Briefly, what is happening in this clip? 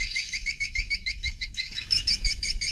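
Swiftlet lure call: recorded swiftlet twittering played from a swiftlet house to draw the birds in, a fast, even train of high chirps that keeps repeating with a couple of short breaks.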